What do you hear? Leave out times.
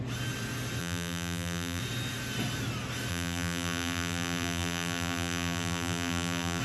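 Cordless drill with a hole saw cutting through the plastic wall of a storage tub, running steadily.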